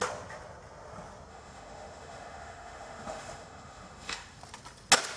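Skateboard wheels rolling over pavement: a steady low rumble with a few light clacks, then a single loud sharp crack near the end.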